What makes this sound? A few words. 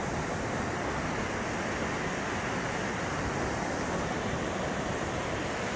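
stream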